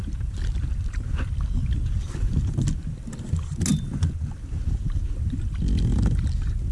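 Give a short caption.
Wind buffeting the microphone on open water, a steady low rumble.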